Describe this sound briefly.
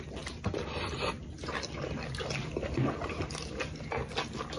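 A person chewing a mouthful of rice and vegetables close to the microphone, with irregular small clicks and smacks of the mouth.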